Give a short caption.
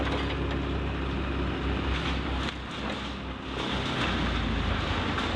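Truck-mounted Bruks wood chipper chipping branches, driven by the Scania R620's V8 engine running hard: a steady loud mechanical din with a whine that dips and rises several times and occasional sharp cracks of wood.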